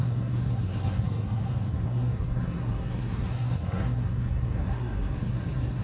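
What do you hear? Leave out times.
Freight train rolling past, a steady low rumble of the cars running on the rails.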